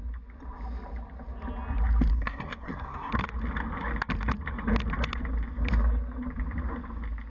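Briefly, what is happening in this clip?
Wind buffeting the boom-mounted camera housing of a J80 sailboat beating in a 14–16 knot breeze, a deep rumble that rises and falls with the gusts, over the rushing and splashing of the hull's bow wave. Spray strikes the housing in scattered sharp ticks.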